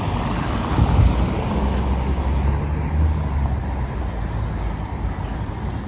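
Steady low rumble of city traffic, with a vehicle engine's hum strongest in the middle.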